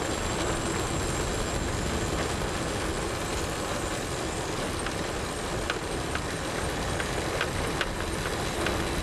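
Steady low rumble and rush of riding in a moving vehicle, with a few faint clicks along the way.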